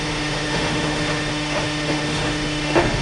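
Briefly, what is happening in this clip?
Steady low electrical hum at a low level, with a few faint knocks.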